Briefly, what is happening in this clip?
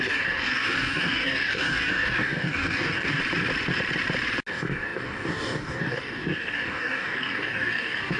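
Husaberg enduro motorcycle engine running steadily while the bike rides a rough, rocky track, with wind noise on the camera microphone.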